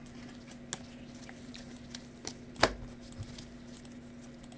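Soft clicks and taps of a stack of trading cards being shuffled and handled, with a few sharper clicks (the loudest a little before three seconds in), over a faint steady hum.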